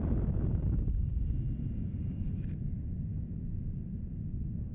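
Steady low rumble of wind and aircraft engine noise through the open door of a jump plane in flight, louder and brighter for about the first second.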